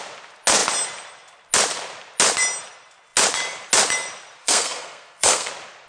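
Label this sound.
rifle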